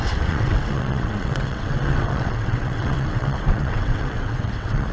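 Steady wind buffeting the camera microphone, with water rushing along the hulls of a Hobie Cat catamaran under sail.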